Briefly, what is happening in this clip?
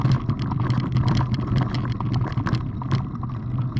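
Mountain bikes riding over a rocky gravel trail: a steady loud rumble of tyres on stones, broken by many sharp clicks and rattles from gravel and the bikes over the rough ground.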